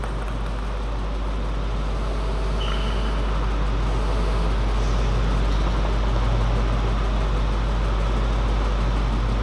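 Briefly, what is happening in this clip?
Steady low hum and hiss of the hall's background noise.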